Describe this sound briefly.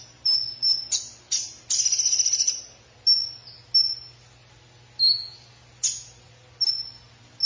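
Male Van Hasselt's sunbird (kolibri ninja) singing.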